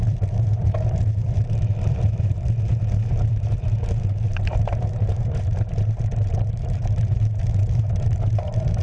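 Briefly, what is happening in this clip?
Steady wind buffeting and rumble on a handlebar-mounted camera as a cyclocross bike rides over a rough dirt and leaf-covered track.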